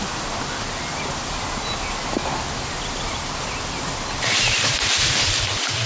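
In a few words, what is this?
rustling leaves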